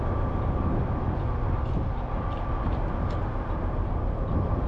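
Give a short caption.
Heavy tow truck's engine running steadily, with a steady high whine over the rumble.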